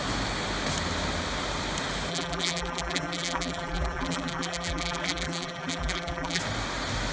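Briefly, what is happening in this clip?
Vermeer HG6000 horizontal grinder, its 755-horsepower engine and grinding drum running steadily while chewing through brush and roots: a dense, even machine noise.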